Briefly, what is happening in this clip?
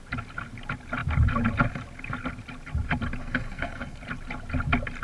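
Small waves lapping and splashing against the bow of a paddled canoe moving through choppy sea water, in irregular slaps and swishes.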